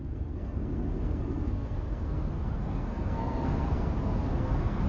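Honda VTR250's V-twin engine idling steadily through a Moriwaki aftermarket muffler, with a low, uneven exhaust beat.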